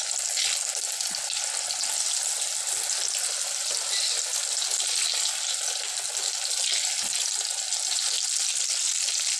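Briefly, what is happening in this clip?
Battered banana pakoras deep-frying in a kadhai of hot oil: a few clicks.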